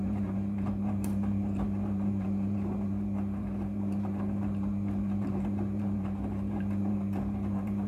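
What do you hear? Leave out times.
Midea front-loading washing machine turning its drum in the wash cycle. The motor starts abruptly and runs with a steady hum while the wet clothes tumble and slosh.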